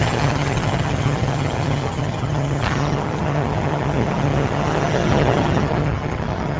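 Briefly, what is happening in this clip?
Street traffic.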